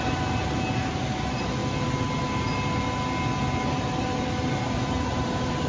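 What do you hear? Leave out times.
PTP-3013 CNC machining centre running as it machines a wooden panel.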